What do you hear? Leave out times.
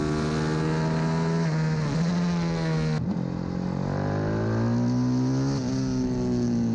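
CW 140 pit bike's single-cylinder four-stroke engine heard on board at racing speed, revving hard. Its pitch climbs as it accelerates and drops sharply when the throttle shuts, several times over.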